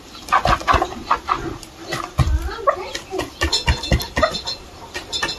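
Chukar partridge giving soft, short clucking notes, mixed with scattered light ticks and scratches from the bird working the loose dry soil.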